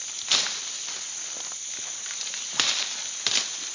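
Machete strokes chopping through brush and stems: three sharp cracks, one about half a second in and two close together near three seconds.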